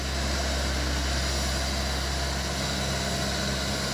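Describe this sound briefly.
Self-propelled mechanical tobacco harvester running steadily as it works along a row, a constant engine drone with a low hum.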